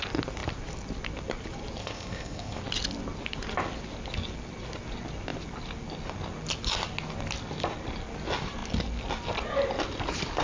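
A man chewing mouthfuls of rice eaten by hand, with scattered soft wet mouth clicks and smacks, a few of them louder past the middle and near the end.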